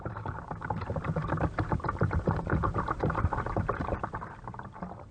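Water poured from a plastic bottle into a shallow bird bath, a quick run of splashing and gurgling that dies away near the end.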